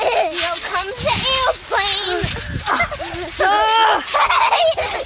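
Children shrieking, squealing and laughing in high voices with no clear words, over sharp knocks from bouncing on a trampoline mat.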